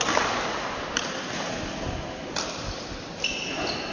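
Badminton rally: several sharp racket strikes on a shuttlecock, roughly a second apart. Sneakers squeak on the court floor near the end.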